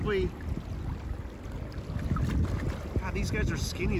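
Wind buffeting the microphone in an uneven low rumble over the steady wash of a shallow river, with a short falling vocal sound right at the start and faint voices near the end.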